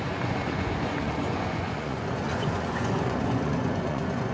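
Loaded log truck's engine and cab running steadily, heard from inside the cab as it rolls down a rough dirt forest track.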